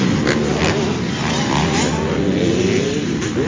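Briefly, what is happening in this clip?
Several dirt bike engines revving on a motocross track, their pitches overlapping and rising and falling as the riders throttle up and back off.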